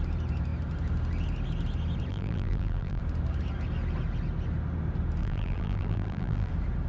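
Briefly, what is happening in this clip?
Steady low drone of a fishing boat's engine, with wind rumbling on the microphone.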